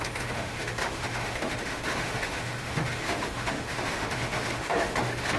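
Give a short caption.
Rain falling on a tin roof: a steady hiss with irregular sharp drops striking the metal. A bird calls now and then over it.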